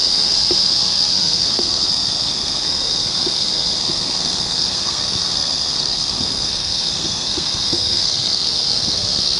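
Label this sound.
insects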